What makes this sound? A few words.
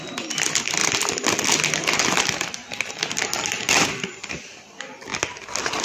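plastic packet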